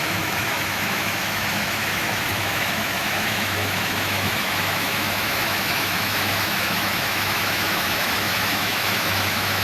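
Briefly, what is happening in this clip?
Garden waterfall pouring steadily into a koi pond, a constant splashing rush of water.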